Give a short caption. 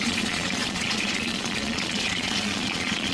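Flour-coated chicken pieces (karaage) shallow-frying in oil in a frying pan: a steady sizzle with fine crackling throughout.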